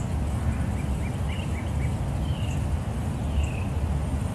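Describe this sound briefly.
Pine-forest ambience: small songbirds calling in short high chirps and brief repeated phrases over a steady low rumble.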